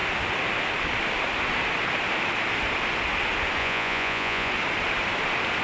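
Shallow, clear mountain stream flowing and rippling over rocks: a steady, even rushing hiss.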